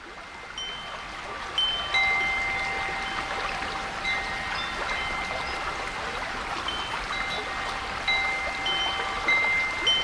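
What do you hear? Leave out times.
Wind chimes ringing in scattered, overlapping strikes over a steady soft hiss.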